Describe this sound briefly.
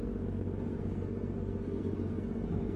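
Engines of the fast passenger ferry MV Oceanna VII running with a steady low drone and hum as the boat manoeuvres slowly in to its berth.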